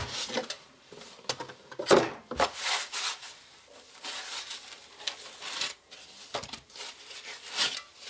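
Cardboard and foam packaging being handled: the inner box is shuffled and white foam packing blocks are scraped and pulled off a CPU tower cooler, with irregular rubbing and a few sharp knocks.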